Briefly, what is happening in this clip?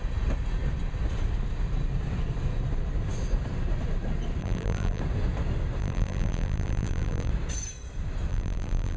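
Freight cars of a manifest train (coal hoppers, tank cars and boxcars) rolling past: a steady rumble of steel wheels on rail with clickety-clack over the rail joints.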